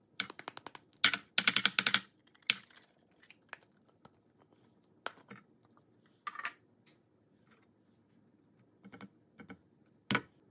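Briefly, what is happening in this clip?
A metal can of Spam handled on a wooden cutting board, with scattered sharp clicks and metallic knocks.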